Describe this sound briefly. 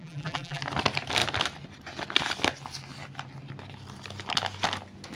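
Clear plastic packaging crinkling and rustling in irregular bursts as it is handled.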